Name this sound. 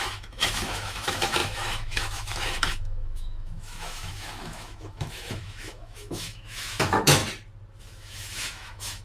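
food packaging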